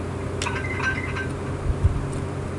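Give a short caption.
Steady low electrical hum of room and recording noise.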